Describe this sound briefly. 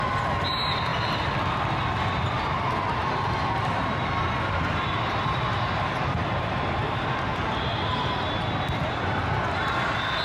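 Steady hubbub of many voices across a large hall full of volleyball courts, with the thuds of volleyballs being hit and bouncing.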